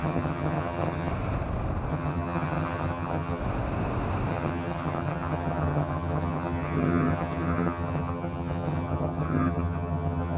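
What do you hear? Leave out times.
KTM SMC R supermoto's single-cylinder engine run hard.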